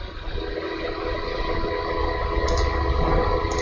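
Two short computer mouse clicks about a second apart, near the end, over a steady low background hum.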